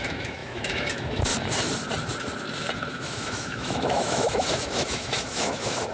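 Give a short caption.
Handling noise from a phone being carried: rubbing and scattered clicks.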